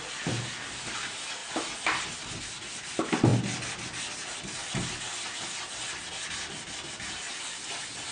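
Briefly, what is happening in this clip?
Hand wet-sanding of primer on a car body panel with 600-grit sandpaper on a block, rubbed in circles: a steady scratchy hiss of abrasive paper over the wet surface, with a few soft knocks scattered through.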